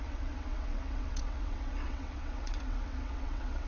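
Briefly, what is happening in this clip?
Screwdriver prying at the plastic carbon-brush holder on a washing machine motor: a couple of faint clicks.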